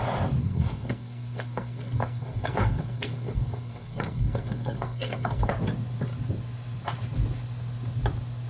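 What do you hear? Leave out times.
Small plastic and aluminium curtain-track parts being handled, clicked together and set down on a wooden table: scattered clicks, taps and light clatter, with a steady low hum underneath.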